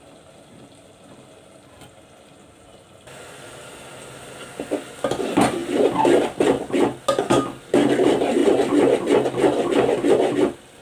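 A spoon stirring thick okra and tomato masala in a metal pot, scraping and knocking against the pot's sides with sharp clinks. It starts about four and a half seconds in and stops shortly before the end, after a quiet opening.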